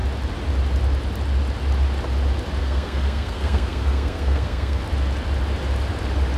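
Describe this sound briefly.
Strong wind buffeting the microphone with a heavy, uneven low rumble over the hiss and wash of breaking surf.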